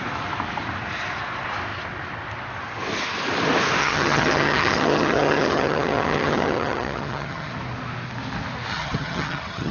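Motorway traffic passing beneath an overpass: a steady rush of tyres and engines that swells as a vehicle goes by in the middle and then fades. Wind buffets the microphone, and there are a few sharp knocks near the end.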